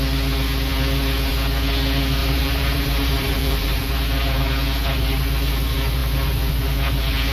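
Pressure washer running steadily: a constant machine drone under the hiss of the high-pressure jet spraying onto block paving.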